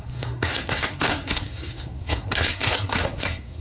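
Hands shuffling a deck of oracle cards: a quick, irregular series of papery card flicks and slaps.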